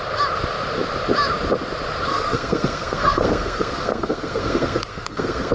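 Large-billed crow cawing a few times, the caws about a second apart, over a steady rush of wind and surf.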